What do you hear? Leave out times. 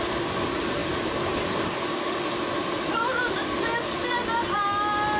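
Steady running noise inside a moving light-rail car, with a steady low hum under it. A woman sings unaccompanied over it.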